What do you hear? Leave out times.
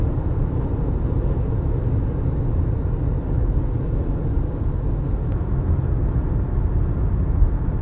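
A car driving at a steady pace: a low, even hum of the engine and rumble of the tyres on the road.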